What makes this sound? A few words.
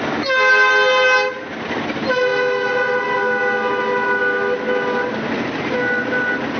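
freight train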